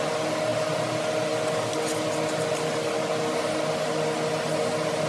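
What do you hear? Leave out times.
Metal scraper scraping old gasket residue off the exhaust port face of a Jeep 4.0 straight-six's cast-iron cylinder head, in short scattered strokes, over a steady hum.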